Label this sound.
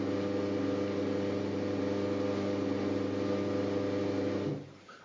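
machine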